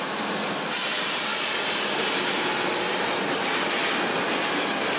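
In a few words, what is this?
freight train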